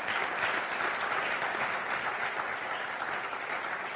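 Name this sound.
applause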